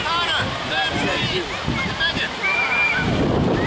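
Scattered high-pitched calls and shouts of children and spectators across an open field, no clear words. From about three seconds in, wind buffets the microphone.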